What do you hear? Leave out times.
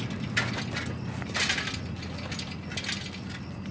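Bicycle's freewheel and chain clicking and rattling in several short, irregular bursts as the rider sets off.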